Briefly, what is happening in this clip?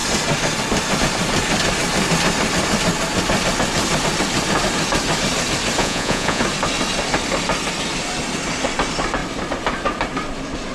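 GWR 5700 class pannier tank steam locomotive pulling away with its train: rapid, regular exhaust beats with steam hiss, building as it draws near and passes.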